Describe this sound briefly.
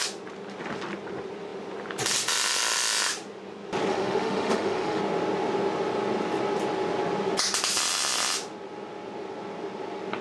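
MIG welder arc crackling as a steel repair panel is welded into a van's wheel arch.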